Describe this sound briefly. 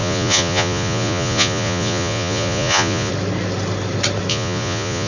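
A ball of ground beef and pork slapped from palm to palm to shape a hamburger patty and press out the air.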